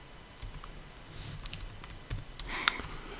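Computer keyboard typing: scattered key clicks as code is entered, with a short breathy hiss about two and a half seconds in.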